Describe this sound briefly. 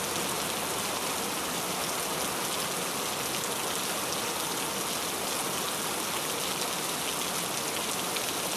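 Steady rain from a thunderstorm falling without a break: an even hiss with faint scattered drop ticks.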